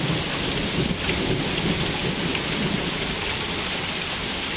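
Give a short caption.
Steady rain falling.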